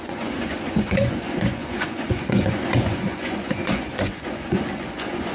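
Scattered short plastic clicks and taps, about eight over a few seconds, the sharpest a little over half a second in: hands working the wiring connectors and plastic clips inside a 2019 Kia Optima door.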